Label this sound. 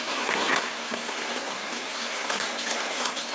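pattering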